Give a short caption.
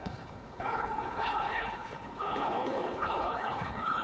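Footballers shouting calls to one another on the pitch, in long held shouts, with a thud of the ball being kicked.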